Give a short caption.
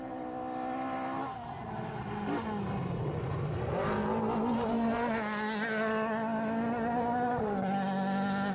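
Rally car engine at high revs coming down a gravel stage, changing gear as it nears.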